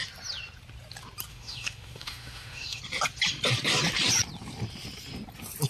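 Gray langurs crowding around a feed sack: rustling, scuffling and clicks, with a loud harsh noisy stretch about three seconds in that lasts about a second, over repeated short high falling chirps.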